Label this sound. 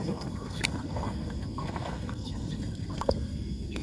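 water splashing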